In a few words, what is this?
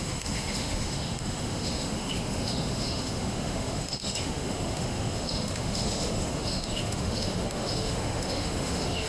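songbird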